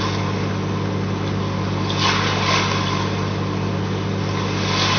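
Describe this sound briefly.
Reef aquarium equipment running: a steady low pump hum.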